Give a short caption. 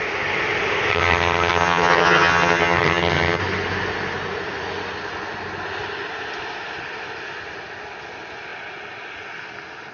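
Two motor vehicles passing by on the road, one after the other: each engine and its tyre noise grows louder, peaks and fades away.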